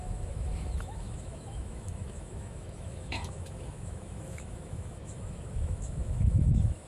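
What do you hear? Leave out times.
Rural outdoor ambience: a steady low rumble, a faint steady high insect hiss, and scattered faint clicks and distant bird calls.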